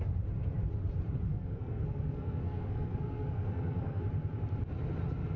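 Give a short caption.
Cabin noise of a Mitsubishi-engined medium bus driving at steady speed on the highway, heard from inside: a steady low drone of engine and road noise, with a few faint steady whining tones above it.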